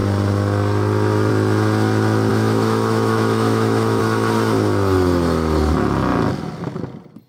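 Craftsman variable-speed rotary tool spinning a magnetic reduction gear train of magnet wheels at about 10,000–15,000 RPM: a loud, steady whine that winds down in pitch and stops about six and a half seconds in.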